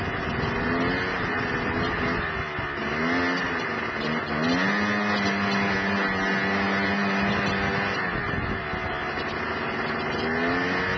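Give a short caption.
Honda Pilot FL400 dune buggy's single-cylinder four-stroke engine running hard on the move, its pitch rising and falling several times as the throttle opens and closes.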